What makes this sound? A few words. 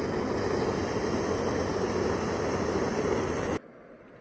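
noise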